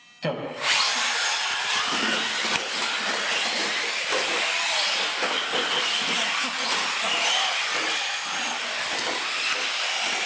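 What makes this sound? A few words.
RC car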